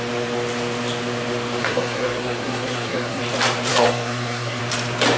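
A kitten's paws and claws scrabbling and thumping on a hardwood floor in a few short bursts, loudest about four seconds in, over a steady low hum.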